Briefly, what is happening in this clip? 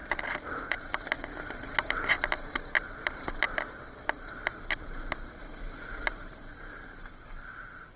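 Mountain bike rolling fast down a rocky dirt trail: knobby tyres crunching over dirt and loose stones, with frequent sharp clicks and rattles from the bike over the bumps.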